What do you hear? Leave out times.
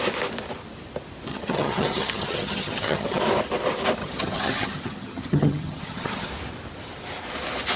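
Cotton-gloved hands rubbing and handling suede sneakers and their laces, a soft rustling and scraping.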